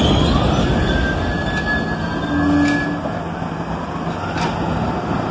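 R68 subway train braking to a stop on an elevated track: rumble of wheels on rail with whining motor and brake tones and a few sharp clicks, getting quieter as it slows.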